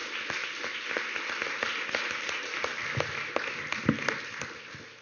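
Audience applauding: many hands clapping in a dense patter that fades out near the end.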